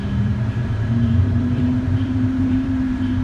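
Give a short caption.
Electric traction motor of a New Flyer XT60 articulated trolleybus with Vossloh Kiepe drive, heard from inside the cabin.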